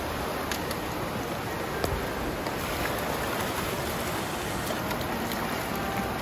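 Shallow river water rushing steadily over stones, with a single brief knock about two seconds in.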